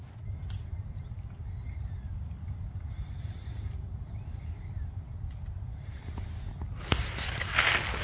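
A low steady rumble outdoors in the woods. About six and a half seconds in, footsteps crunching through dry fallen leaves start and get louder.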